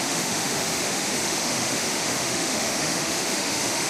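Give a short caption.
A mountain stream rushing steadily over rocks.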